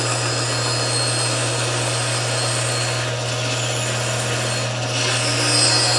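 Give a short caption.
Band saw running with a steady motor hum while its blade cuts through a thin board, trimming around a triangle on a tilted table to leave a bevelled edge.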